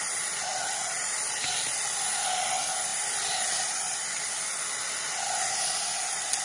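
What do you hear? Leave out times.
Hot-air brush (a 3-in-1 hair dryer brush) blowing a steady rushing hiss of air as it is drawn through thick hair.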